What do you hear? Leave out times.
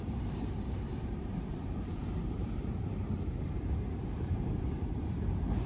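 Empty open-top hopper cars of a freight train rolling past.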